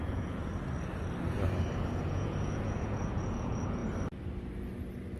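Steady city street noise with traffic rumble. About two-thirds of the way through it drops abruptly to a quieter, steadier hum.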